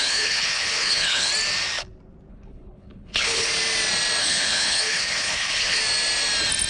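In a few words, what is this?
cordless drill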